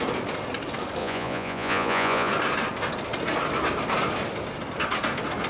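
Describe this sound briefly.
Freight train cars rolling by on the rails.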